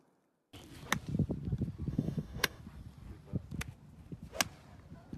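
Golf balls being struck on a practice tee: about four sharp cracks of club on ball, a second or so apart, over a low rumble of wind on the microphone.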